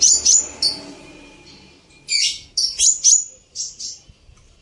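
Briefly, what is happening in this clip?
Male Van Hasselt's sunbird (kolibri ninja) calling.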